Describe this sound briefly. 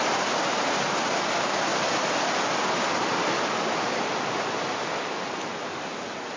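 Water rushing down a concrete spillway channel, a steady white-water rush.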